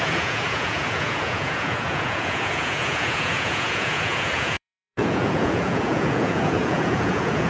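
Steady rushing of a fast mountain river over a stony bed. It cuts out for a moment about five seconds in.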